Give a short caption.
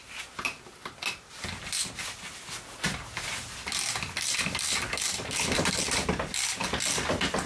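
Hand ratchet wrench working the bolts on the cylinder of a Yamaha XT600 single-cylinder engine. There are scattered knocks and metal rattles.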